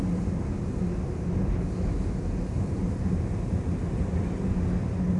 Porto, tram 18
a trip on tram 18